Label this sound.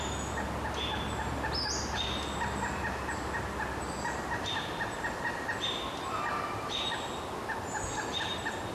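woodpecker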